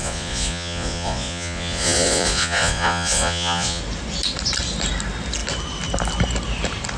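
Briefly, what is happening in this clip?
A person eating a strawberry.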